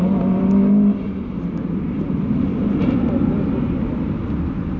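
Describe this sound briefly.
Racing car engines accelerating hard, revving up in rising sweeps with sudden drops at gear changes.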